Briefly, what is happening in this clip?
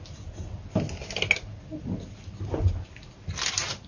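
Clear plastic bag holding a model kit's clear-parts sprue crinkling as it is handled and the sprue is slid out. The crinkling comes in bursts.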